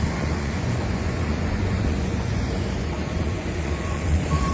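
Steady low rumble of road traffic. About three seconds in, a vehicle's reversing alarm starts beeping: a single tone repeating a little faster than once a second and getting louder.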